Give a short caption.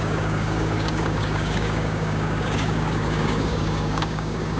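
Heavy diesel engine of earthmoving machinery running steadily.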